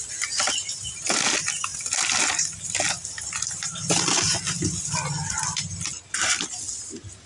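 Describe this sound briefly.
Hands scooping potting soil from a woven plastic sack and dropping it into a small plastic cup: scattered, irregular crunching and rustling.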